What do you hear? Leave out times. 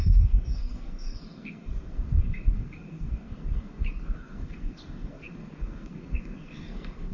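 Birds chirping and calling, short high calls scattered throughout.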